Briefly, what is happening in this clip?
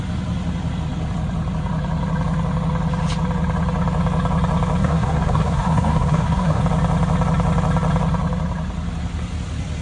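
The 2016 Mercedes-AMG GT S's twin-turbo V8 idling steadily.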